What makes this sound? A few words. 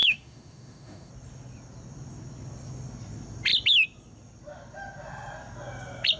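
bulbul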